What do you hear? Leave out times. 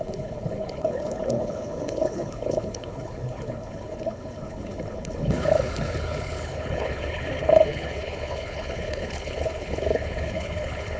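Underwater sound of a scuba dive.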